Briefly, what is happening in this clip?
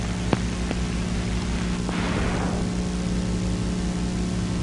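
Steady hiss and electrical hum from an old lecture-film soundtrack, with no speech.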